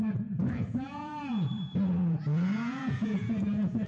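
A loud voice talking without a break, with a couple of long drawn-out vowels.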